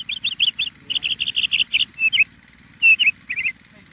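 Small bird calling close by: rapid runs of short, high chirps, about eight a second, for the first two seconds. Shorter, sparser groups of two or three notes follow in the second half.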